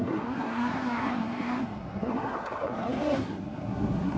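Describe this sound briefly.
Engine of a fire department drill team racing car, carrying a crew of firefighters, running and revving, its pitch rising and falling several times.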